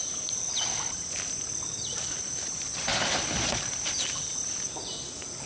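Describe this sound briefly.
Insects chirping outdoors.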